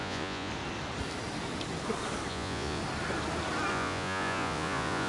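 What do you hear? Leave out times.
Steady outdoor background rush.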